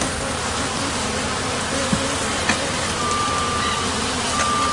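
A swarm of honeybees buzzing steadily around an open swarm trap and hive box, with two light knocks a little after two seconds in.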